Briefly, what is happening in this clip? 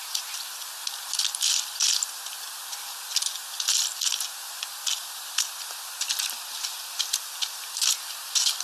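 European starling pecking through sunflower seeds in a plastic feeder tray.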